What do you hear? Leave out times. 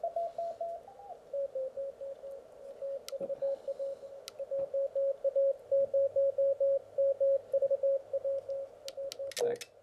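Morse code (CW) signal heard through the Elecraft K1 transceiver's receiver: a single steady tone keyed on and off in dots and dashes.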